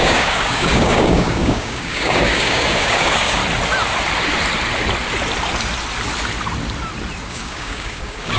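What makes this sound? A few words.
waves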